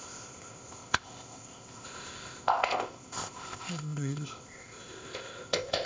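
Small metal parts and tools being handled while a fuel petcock is fitted to a motorcycle fuel tank: a single sharp click about a second in, then a loud burst of metallic clattering and knocking about two and a half seconds in, with more light clicks near the end. A steady high insect trill runs underneath.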